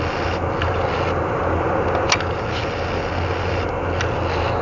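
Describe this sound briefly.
Rolls-Royce Trent 7000 turbofans of an Airbus A330-900neo at taxi thrust: a steady rumble and hiss that slowly fades.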